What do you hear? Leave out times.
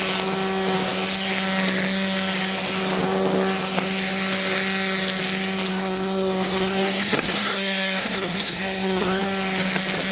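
EGO Power+ carbon-shaft cordless string trimmer running at full speed, its twisted line whirring as it cuts tall grass. A steady whine that holds its pitch under the load and does not slow down.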